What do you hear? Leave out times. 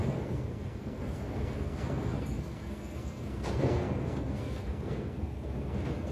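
Heavy truck driving off a ferry's steel ramp onto the steel dock plates: a deep, steady rumble with metal clanks as the wheels cross the plates.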